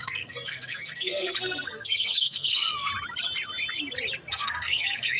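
Budgerigar warbling and chattering: a dense, continuous run of quick chirps, squeaks and short warbled notes, with a brief lull a little past the middle.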